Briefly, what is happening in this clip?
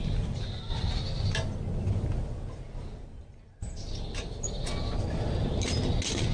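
Hand tools working on the metal tine shaft of a petrol garden tiller: scattered metallic clicks, clinks and knocks.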